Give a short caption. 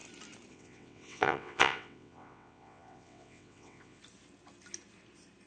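Granola rattling as it is poured from a glass jar into a ceramic bowl of cornflakes.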